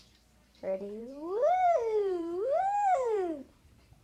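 A cat's long drawn-out meow, its pitch rising and falling twice over nearly three seconds.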